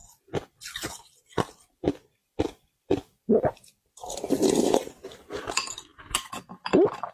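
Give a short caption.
Close-miked chewing and crunching of soft ice chunks.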